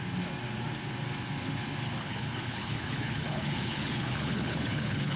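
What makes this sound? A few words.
traffic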